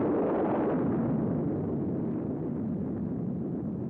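Atomic bomb explosion on an old film soundtrack: a loud, steady rumbling roar that slowly fades.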